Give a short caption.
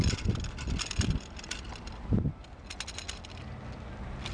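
Bicycle rattling and knocking as it rolls over paving stones.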